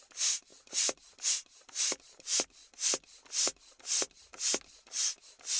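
Bicycle stand pump being worked steadily while filling a bicycle tyre: each stroke a sharp rush of air, about two strokes a second.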